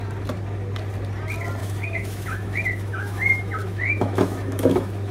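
A run of about eight short, high whistle-like notes, each rising or falling in pitch, over a few seconds. Then a few seconds of crackly rustling and clicking of plastic accessory bags being handled.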